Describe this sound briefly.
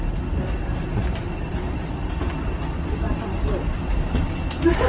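Steady hum and high whine of a parked airliner and its jet bridge, heard while walking down the bridge.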